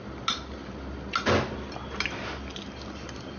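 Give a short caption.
A person eating at a table.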